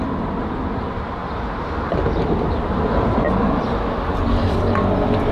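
Sea Foam fuel additive pouring from an upturned can into a car's fuel filler neck, a steady rushing sound, with traffic noise behind it.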